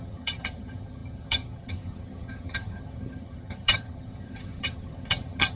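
Light clicks and taps of a 1/64-scale model shipping container being set onto a model semi's container trailer and pressed into place, about nine in all with the loudest a little past halfway, over a faint low hum.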